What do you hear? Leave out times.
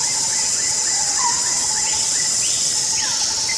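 Steady high-pitched drone of insects.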